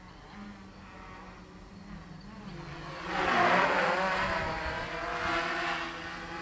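Quadcopter's motors and 10x4.5 propellers buzzing in flight. The hum grows much louder as the quad comes close about three seconds in, its pitch dipping and rising, then swells once more before easing off.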